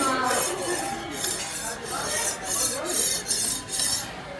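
Metal spatula scraped in quick repeated strokes across a flat iron teppan griddle, a rasping hiss at about two to three strokes a second that stops about four seconds in.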